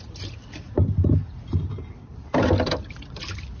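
Water splashing and sloshing as a kitchen item is swished and rinsed by hand in rainwater pooled in a black plastic tray. There are two short splashes about a second in and a louder burst of splashing a little past halfway.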